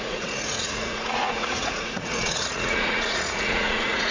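Electric hand mixer running with a steady motor hum, its beaters working through thick cream puff (choux) dough as an egg is beaten in.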